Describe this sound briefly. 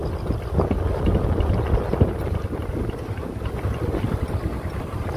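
A vehicle on the move, its running noise under a low rumble of wind buffeting the microphone.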